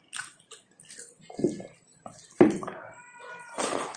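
Wet chewing and lip-smacking from eating rice by hand, with a cat meowing once, a drawn-out call, about three seconds in.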